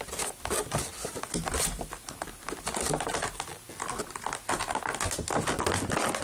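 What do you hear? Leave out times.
Clear plastic toy packaging crinkling and rustling as it is handled.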